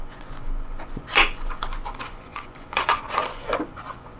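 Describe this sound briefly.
Hands handling trading cards in hard plastic holders and a cardboard pack box: rustling and sliding, with scattered light clicks and three sharp taps of plastic cases knocking together or being set down.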